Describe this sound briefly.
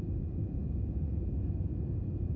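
Airliner cabin noise from a window seat during takeoff.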